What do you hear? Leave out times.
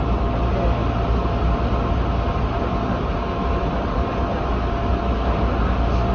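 Electric train standing at a station, heard from inside: a steady low hum from its onboard equipment, with two thin whining tones held steady over it.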